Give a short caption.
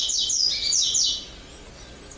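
Young blue-black grassquits (tiziu) chirping.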